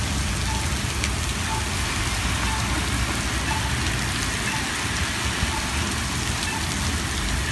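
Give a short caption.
Heavy rain pouring steadily onto pavement and street, with cars swishing through the wet road now and then.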